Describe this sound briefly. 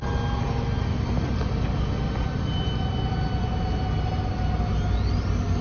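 Interior of a city bus driving at highway speed.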